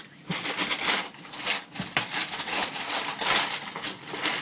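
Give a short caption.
Paper packing in a shoebox crinkling and rustling in irregular bursts as sneakers are lifted out and handled.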